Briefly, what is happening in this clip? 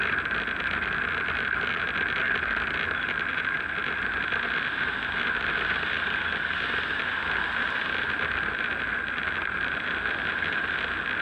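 Steady rolling noise of a bicycle ridden along a cycle path, tyre and wind noise at an even level throughout.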